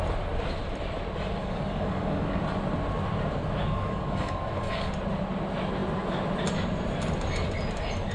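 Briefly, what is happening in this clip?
Medium bus cab interior noise while driving at around 60 km/h: a steady low rumble of engine and road noise, with scattered light clicks and rattles from the cab.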